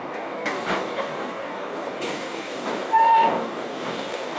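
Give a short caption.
Interior sound of a Škoda 14Tr17/6M trolleybus.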